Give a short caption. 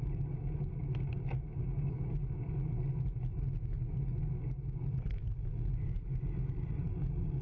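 Steady low rumble of wind and road noise on a camera mounted on a moving bicycle's handlebars, with scattered short clicks and knocks.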